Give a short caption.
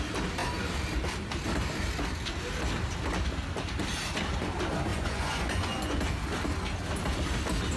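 Freight train of covered hopper cars rolling past close by: a steady rumble of wheels on rail with irregular clicks and clacks as the wheels cross rail joints.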